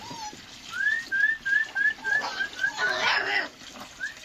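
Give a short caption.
A litter of hungry puppies whimpering and yipping in quick runs of short, high, rising cries as they crowd a bowl of milk.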